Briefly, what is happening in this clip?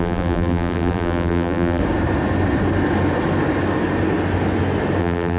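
JCB Fastrac tractor running under load, driving a front-mounted, direct-driven Major rotary mower that chews through a wet quadrant bale of wheat straw.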